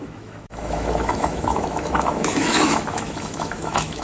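Moong dal and rice khichdi bubbling in an open pressure cooker pot, with a ladle stirring through the thick mix. The bubbling is faint at first and turns suddenly louder and crackly about a second in, with many small irregular pops: the rice and dal are half-cooked.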